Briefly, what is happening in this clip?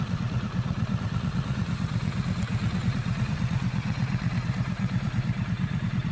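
Triumph Bonneville Street Twin's 900 cc parallel-twin engine idling steadily.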